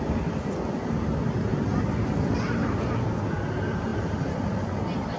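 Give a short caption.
Indistinct background voices of people over a steady low rumble.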